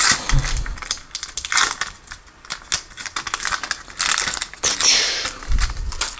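Foil trading-card pack wrapper crinkling in the hands and being torn open, in scattered crackly bursts, with a couple of dull knocks.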